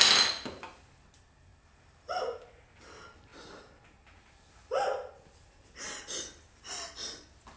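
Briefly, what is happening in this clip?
A person's ragged gasping breaths.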